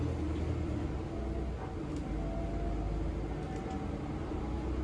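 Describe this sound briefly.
Cummins L9 diesel engine of a 2022 Nova Bus LFS heard from inside the bus, running steadily.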